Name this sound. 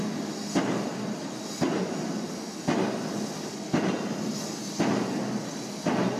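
pile driver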